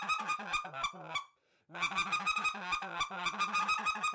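Hand-held goose call blown in fast runs of short clucks, each note a quick honk, several a second, with a brief pause about one and a half seconds in.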